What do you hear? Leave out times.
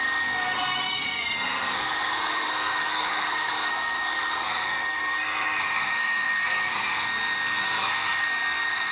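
Hand-held hair dryer blowing steadily with a thin high whine while drying a wet cat's thick fur.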